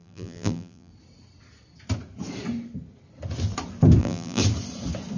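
Irregular knocks, scrapes and rustles of a person moving about and handling wood, with the loudest knock about three and a half seconds in.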